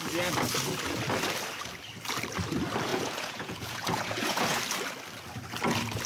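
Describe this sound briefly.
Wooden oars dipping into and splashing through water as a small boat is rowed, with a few sharp knocks, about three in all.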